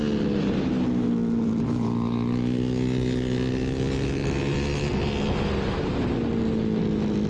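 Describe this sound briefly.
Sport motorcycle engine heard from on board at track pace over wind rush.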